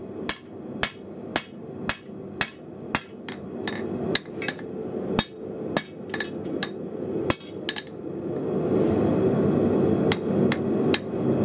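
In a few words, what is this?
hammer on anvil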